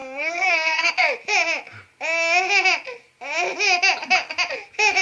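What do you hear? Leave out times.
A baby laughing and babbling in a string of high-pitched, gliding squeals and coos, in short bursts separated by brief pauses.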